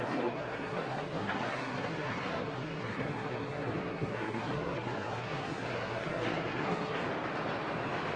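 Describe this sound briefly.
Liebherr R 974 crawler excavator tracking over rubble, its steel tracks clanking and rattling over the diesel engine.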